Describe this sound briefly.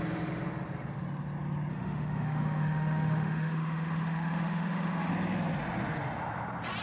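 1967 Ford Fairlane's 302 V8 running through its stainless-steel exhaust as the car drives off.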